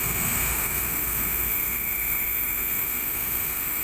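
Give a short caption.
Diesel engines of hydraulic excavators running with a steady, even drone.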